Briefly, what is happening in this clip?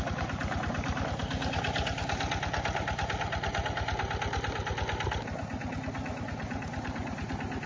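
Engine of a pond-draining water pump running steadily with an even, regular beat.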